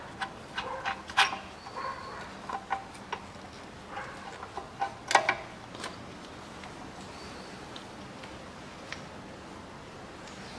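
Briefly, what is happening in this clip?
Metal tool clinks and knocks as the timing-belt tensioner pulley is unbolted with a 14 mm socket and taken off the engine, with a handful of sharp clicks and several short squeaky sounds in between.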